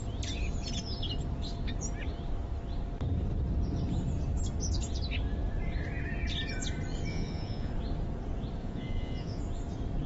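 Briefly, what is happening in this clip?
Small birds chirping, many short high calls coming in clusters, with a faint steady hum beneath.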